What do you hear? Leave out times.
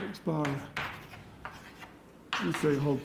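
Chalk writing on a blackboard.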